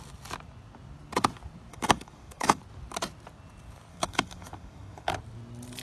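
Kitchen knife slicing a shallot on a plastic cutting board: a series of sharp taps, each cut ending as the blade hits the board, coming unevenly about once or twice a second.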